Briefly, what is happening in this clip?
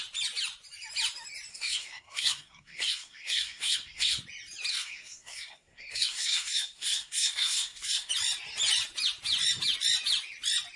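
Parakeets squawking: rapid high-pitched calls in long bouts, broken by three short pauses.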